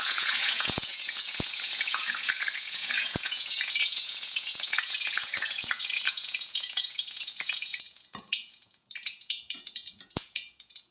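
Hot oil sizzling in a wok as just-fried anchovies are lifted out in a wire strainer and drained, with a few clinks of metal utensils against the wok. The sizzling dies down about eight seconds in, leaving scattered light clicks and one sharp clink near the end.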